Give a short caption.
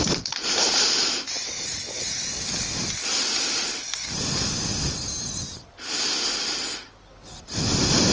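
Aerosol can of matte black spray paint hissing in repeated bursts, one for each pass over motorcycle body panels, with short pauses between passes.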